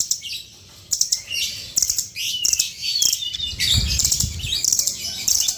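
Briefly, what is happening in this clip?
Blue nuthatch calling: many sharp, high chips and short curved notes, given in quick, irregular bursts.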